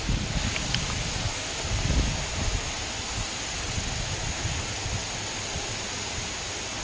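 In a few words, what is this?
golf shot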